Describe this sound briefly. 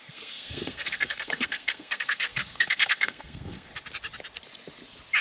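Vultures squabbling at a carcass: harsh, rapid cackling chatters and squeals.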